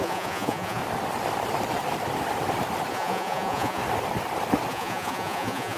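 Steady rush of water flowing through a tidal sluice gate, with a few light knocks.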